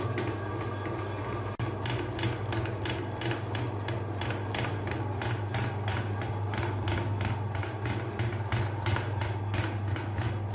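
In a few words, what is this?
meat grinder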